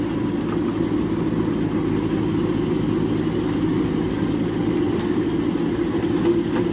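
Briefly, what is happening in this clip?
JCB backhoe loader's diesel engine running steadily as the backhoe digs, with a few short knocks and scrapes from the bucket working soil and stones.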